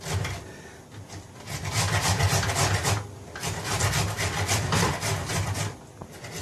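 Raw potato being grated on a handheld box-style grater, runs of quick rasping strokes with a short break in the middle, stopping about five and a half seconds in.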